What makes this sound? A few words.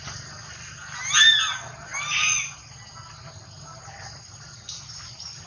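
monkey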